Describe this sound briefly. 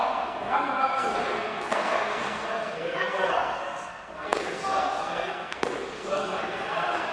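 Indistinct chatter of several voices echoing in a large hall.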